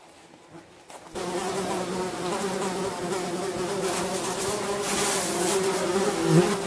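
Buzzing of many flying insects: a steady drone of several overlapping, slightly wavering pitches that sets in suddenly about a second in. One insect swells louder briefly as it passes close near the end.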